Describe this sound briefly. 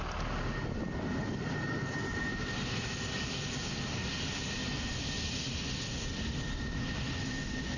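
A diesel aircraft tow tractor idling with a steady low hum.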